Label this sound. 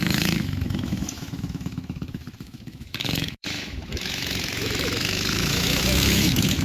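mini bike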